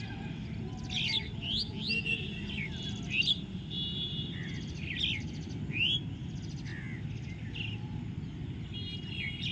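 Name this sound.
birds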